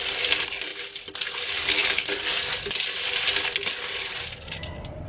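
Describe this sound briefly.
Cockle shells clattering and clinking against each other and a metal pot as they are stirred in water with a utensil.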